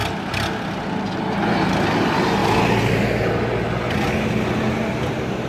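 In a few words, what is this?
tractor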